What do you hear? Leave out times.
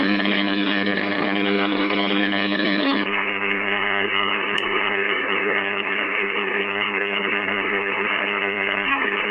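Icom IC-7300 transceiver's receiver audio on 1.815 MHz AM in the 160 m band: a steady hiss of band noise with a buzz of evenly spaced tones, and no station to be heard.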